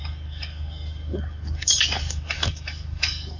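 A few sharp clicks and rustles in quick succession about one and a half seconds in, over faint high chirps that repeat a few times a second and a low steady hum.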